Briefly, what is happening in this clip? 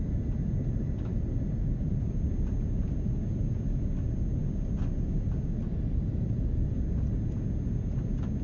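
Steady low rumble of a jet airliner's engines and airflow, heard inside the passenger cabin during descent.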